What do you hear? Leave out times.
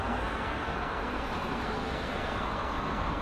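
Jet engines of an Airbus A330 airliner running at low taxi power: a steady, even noise with a faint whine coming through late on.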